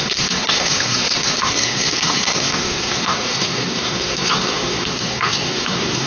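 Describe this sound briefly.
Gram-flour-battered salmon pieces deep-frying in hot vegetable oil: a steady sizzle with many sharp crackles and pops throughout, as metal tongs move the pieces in the wire fryer basket.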